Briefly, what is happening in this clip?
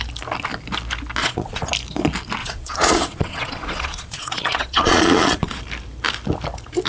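Close-miked eating of spicy bibim noodles with yeolmu kimchi: steady wet chewing and crunching.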